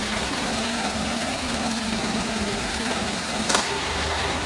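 1938 AJS Model 38/22 racer's 350cc single-cylinder overhead-valve engine, running on methanol, running steadily with a fast even beat. A short sharp click about three and a half seconds in.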